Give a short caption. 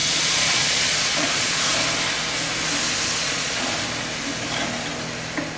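Apple juice and cider vinegar sizzling and hissing as they hit a hot pan of browned pork drippings, deglazing it; the sizzle slowly dies down as the liquid cools the pan.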